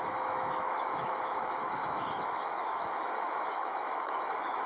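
Steady jet engine noise from a taxiing Boeing 767-300 running at taxi idle, an even hum without change. Faint bird chirps sound high above it, and there is a single sharp click about four seconds in.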